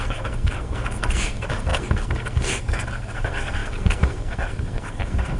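Pen writing on paper, a faint run of short scratching strokes as words are written, over a steady low hum.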